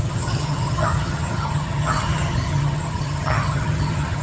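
An insect chirping steadily outdoors in a high, even pulse about four times a second, with a few faint soft rustling scuffs.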